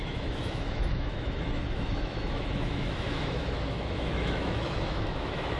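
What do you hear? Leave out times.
BNSF intermodal freight train's trailer-carrying cars rolling past close by. The wheels run on the rails with a steady, loud noise that does not let up.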